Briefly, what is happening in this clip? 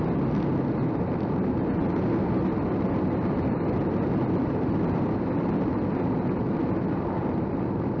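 Nissan Micra K12 heard from inside its cabin, the engine revs rising through the gears.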